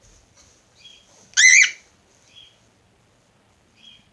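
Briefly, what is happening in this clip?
Cockatiel screaming.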